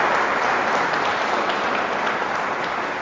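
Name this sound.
applause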